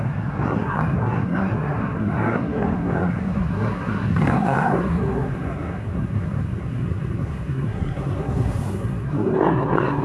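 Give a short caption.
Several ATV and side-by-side engines running at once, their revs rising and falling over and over as the machines churn through mud and water.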